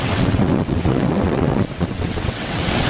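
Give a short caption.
Atlantic Ocean surf breaking and washing in, a loud continuous wash with wind buffeting the microphone throughout.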